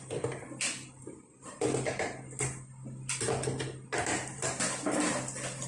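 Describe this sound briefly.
Irregular clicks, taps and scrapes of the front-panel control knobs on a Konzert 502 amplifier being pulled off their shafts, over a faint steady low hum.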